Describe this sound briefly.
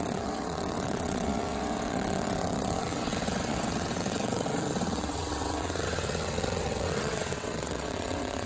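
Tecumseh 3.5 hp two-stroke single-cylinder engine of an MTD Yard Machines 21-inch single-stage snowblower running hard while it throws powder snow, its note wavering up and down several times.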